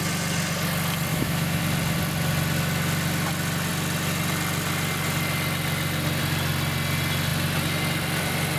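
2006 BMW M3's inline-six engine, fitted with a custom Magnaflow straight-pipe exhaust, idling steadily with no revs.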